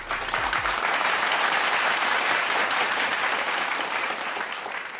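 Audience applause, swelling over the first second and slowly thinning out near the end.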